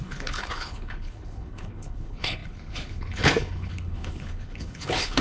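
Jack Russell terrier mix struggling and snapping at a grooming tool: scuffling and clicking, with two short sharp sounds from the dog, one about halfway and one near the end, over a faint steady hum. It is a terrified dog fighting off having its muzzle put back on.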